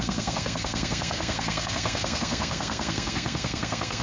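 Helicopter rotor beating steadily, about eight beats a second, over a steady low engine hum.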